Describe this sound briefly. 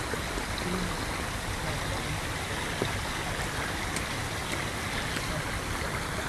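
A small burn running steadily over stones and shingle where it flows into the loch.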